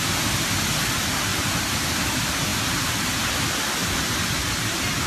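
The Rhine Falls pouring and crashing into the river close by, a loud, steady rush of water noise.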